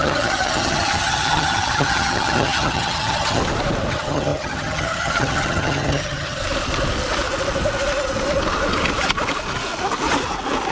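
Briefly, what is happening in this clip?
Sur-Ron electric dirt bike riding uphill: the motor's whine rises and falls in pitch with throttle and speed, over heavy wind rumble on the microphone.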